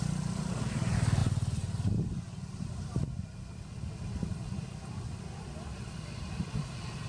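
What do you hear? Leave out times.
Steady low rumble of passing motor vehicles with faint voices.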